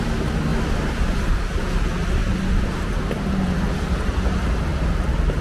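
Wind buffeting the microphone: a steady low rumble with a faint low hum under it.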